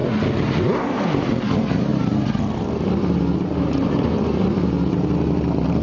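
Mazda Furai concept race car's three-rotor rotary engine running loud and steady, with a brief rise and fall in pitch about half a second in.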